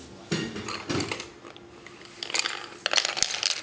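Colored pencils clattering and rattling against each other as a baby's hands rummage through a pile of them: a short run of clicks about half a second in, then a longer, louder flurry of clicks near the end.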